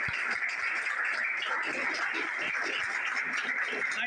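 A roomful of people applauding, with steady clapping throughout.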